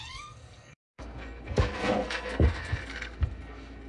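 A long-haired white cat meowing: one short call that dips and then rises in pitch, lasting under a second. After an abrupt cut it is followed by three dull thumps about a second apart.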